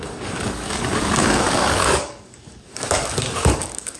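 Scissors blade drawn along the packing tape of a cardboard box, slitting it open with a rasping scrape for about two seconds. A few sharp clicks and knocks of scissors and cardboard follow.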